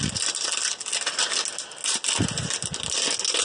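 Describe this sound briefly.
Foil wrapper of a small Pokémon trading-card pack crinkling and being torn open by hand, with scattered faint rustles and clicks of the cards being handled.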